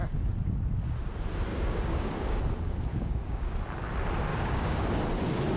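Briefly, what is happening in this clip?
Sea surf washing on the shore, swelling and fading a few times, with wind buffeting the microphone in a heavy rumble.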